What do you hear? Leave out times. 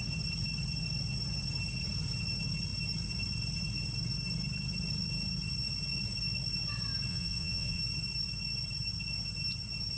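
Steady, high-pitched drone of forest insects such as cicadas, several constant shrill tones that hold without a break, over a low steady rumble.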